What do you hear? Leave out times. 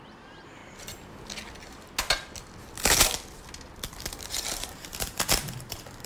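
Dining-table sounds during a meal.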